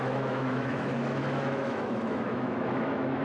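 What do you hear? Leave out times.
Speedway race cars racing on a dirt oval, several engines at once, their pitch rising and falling as they rev through the turns and pass. The sound changes abruptly a few times as one clip gives way to another.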